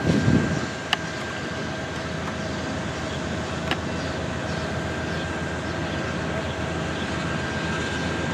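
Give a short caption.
Steady hum with two held tones from the standing Amtrak California Zephyr, idling at the station platform.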